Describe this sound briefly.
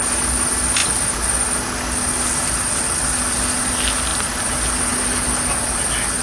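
A steady low hum under a continuous high-pitched insect trill, with a few faint clicks and knocks.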